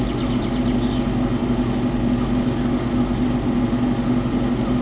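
Steady low mechanical hum with a constant tone.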